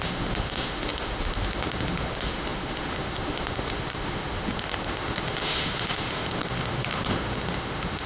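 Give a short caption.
Small wood campfire crackling, with irregular sharp pops and snaps.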